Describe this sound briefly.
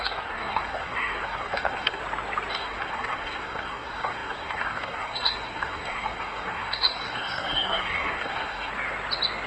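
Small shallow stream flowing steadily over a shallow bed, a constant babble of water.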